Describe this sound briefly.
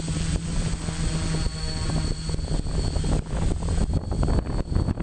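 Quadcopter's electric motors and propellers humming steadily in flight, heard from its onboard camera, with a thin high whine over the hum.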